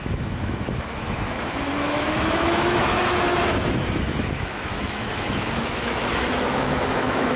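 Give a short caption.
Jet airliner engine noise as the aircraft passes: a steady rumble and rush.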